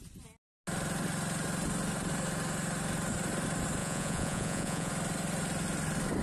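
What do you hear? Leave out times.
Motorcycle engine running steadily while riding along a road.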